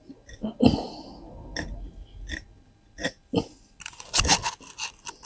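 Hand tool picking and scraping crumbly rotten wood out of a hollow in an old privet trunk: scattered small cracks and crunches, with a short scraping rasp about half a second in and a denser run of crackling near the end.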